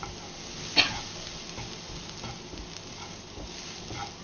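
Spatula stirring and scraping a ginger, garlic and green chilli paste with turmeric around a hot non-stick frying pan, the oil sizzling softly with the gas turned off. One sharp tap about a second in, and the sizzle dies down near the end.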